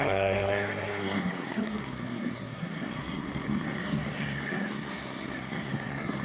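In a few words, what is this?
outboard motor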